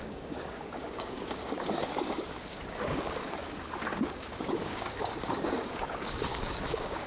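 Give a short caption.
River water flowing and splashing close to the microphone, with wind noise and scattered short knocks and rustles.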